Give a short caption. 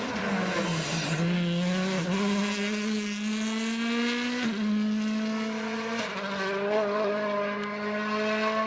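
Hyundai i20 Coupe WRC rally car's turbocharged 1.6-litre four-cylinder engine at full throttle.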